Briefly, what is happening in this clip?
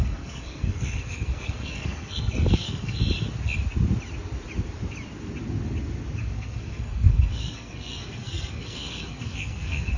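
Wind buffeting the microphone in uneven gusts.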